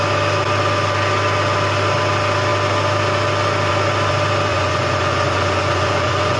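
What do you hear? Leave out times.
Vertical milling machine running with a steady hum.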